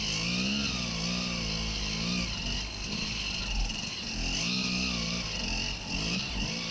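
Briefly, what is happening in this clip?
Off-road motorcycle engine revving up and down repeatedly as the throttle is worked, over a steady high hiss.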